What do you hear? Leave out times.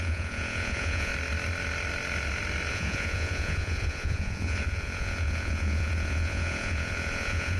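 Single-cylinder four-stroke clone engine of a dirt-track racing kart running at race speed, heard from on board.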